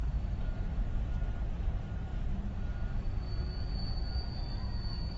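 Low steady rumble of a CN diesel-hauled freight train rolling across a steel truss bridge, with a faint short beep repeating about every two-thirds of a second. From about halfway, a thin high steady whine comes in and grows louder.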